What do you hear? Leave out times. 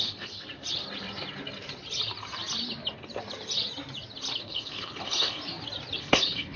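A group of young chicks peeping continuously, many short high peeps overlapping.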